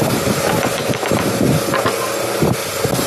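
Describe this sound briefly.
Steady hum of an electric fan in a workshop, with light knocks and taps of pine boards being handled and set down on a wooden workbench.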